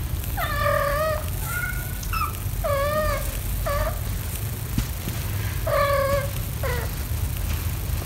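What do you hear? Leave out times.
A cat mewing.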